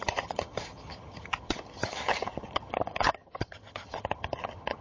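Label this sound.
footsteps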